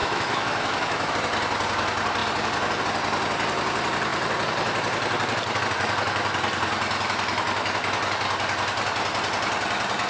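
Harley-Davidson Sportster 1200 Custom's air-cooled Evolution V-twin running steadily at idle, a loud, rapid, even pulse of exhaust beats.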